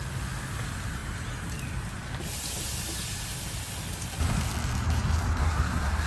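Steady hissing sizzle of a hot grill as melted garlic herb butter is brushed onto a prime rib roast on the grate; the hiss gets louder about four and a half seconds in.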